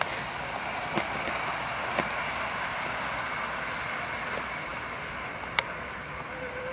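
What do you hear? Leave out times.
Hornby OO-gauge model of an LNER A3 steam locomotive running along the track with its coaches: a steady electric whir of the small motor and wheels on the rails.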